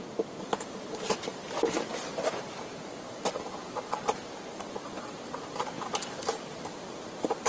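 Small irregular clicks and scratches of a hobby knife cutting the covering film away from the slots in a model aircraft's wing, with a sharper tick about one and a half seconds in.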